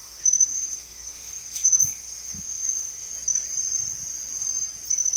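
Crickets trilling steadily in one high, unbroken tone, with a couple of faint clicks about one and a half seconds in.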